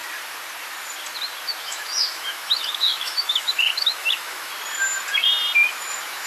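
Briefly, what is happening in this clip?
Several woodland songbirds singing.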